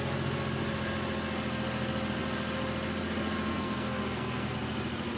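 New Holland compact tractor's diesel engine running steadily at an even speed as the tractor drives along.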